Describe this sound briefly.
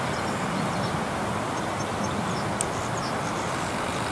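Steady outdoor background rush in the open air, with a few faint high chirps scattered through it.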